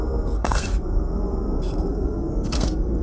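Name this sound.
clinks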